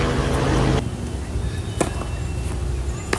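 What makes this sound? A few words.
tennis ball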